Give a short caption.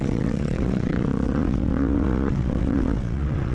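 Enduro motorcycle engine heard up close from the rider's helmet, revving up and down again and again as it is ridden hard over a dirt track.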